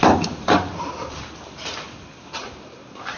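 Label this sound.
knocking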